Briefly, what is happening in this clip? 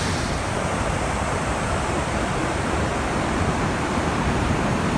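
Harajiri Falls, a wide 20-metre waterfall, and the churning rapids at its lip: a steady rushing of falling water.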